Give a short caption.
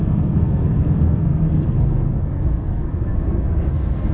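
Cab noise of a DAF heavy recovery truck under way, towing a loaded 26-tonne lorry on its boom: its diesel engine runs with a steady low drone.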